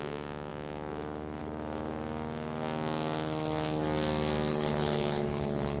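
Boeing Stearman Kaydet biplane's radial engine and propeller droning steadily in flight, swelling louder about halfway through as it passes closest.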